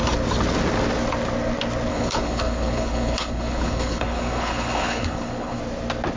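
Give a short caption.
A steady low electrical buzz with several stacked tones, broken by occasional sharp clicks and knocks, about half a dozen of them standing out.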